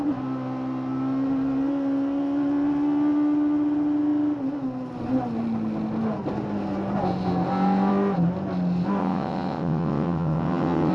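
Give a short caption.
Opel Corsa rally car's engine heard from inside the cockpit under hard driving. Its note climbs as it pulls through the gears and falls back for braking and corners.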